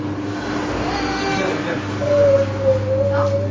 Piatkowo, Chata Polska convenient store - sliding door entrance filter
standing between two sets of sliding door under a big air conditioner. when the doors were closed, they tightly sealed the sounds from inside the store and from the street on the other side. you can only hear the isolated drone of the air conditioner. as soon as the doors slide open all kind of sounds gush into the small space. crying children, customers, cash registers, clutter of the shopping carts, barking dog, passing cars, steps.
Poznan, Poland, 25 May 2014, ~09:00